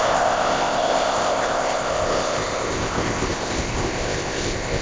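A Czech-built two-section ChS7 electric locomotive passing at speed with a passenger train, then its carriages rolling by. A steady rushing noise with a whine that drops slightly in pitch as the locomotive goes past.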